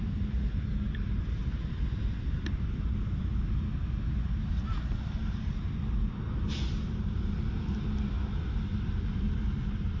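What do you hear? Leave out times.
Steady low outdoor rumble throughout.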